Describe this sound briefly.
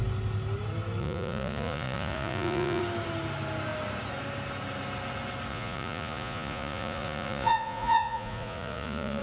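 Pickup truck's engine running under load as its hook-lift hydraulics pull a steel mini roll-off bin up onto the bed, the drone rising and falling in pitch as the arm works.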